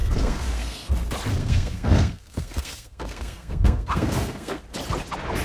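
Designed wand-duel spell effects: a quick series of magic blasts, crashes and thuds with whooshes, and short dips between the hits.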